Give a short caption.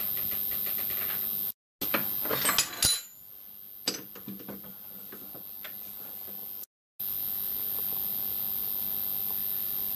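Steady background hiss with a thin high whine. It is broken by three short dropouts.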